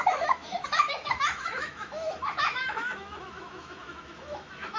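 A young boy laughing hard in quick bursts while being held down and played with roughly, loudest over the first three seconds and then tailing off.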